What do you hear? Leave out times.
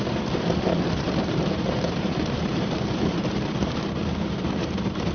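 Heavy rain falling on a car, a dense, steady spatter of drops that keeps up without a break.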